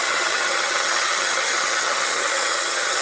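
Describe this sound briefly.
Craft embossing heat gun running steadily, blowing hot air to melt embossing powder on a chipboard letter.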